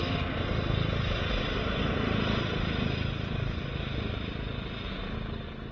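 Steady aircraft engine noise at an airfield, slowly getting quieter and fading out near the end.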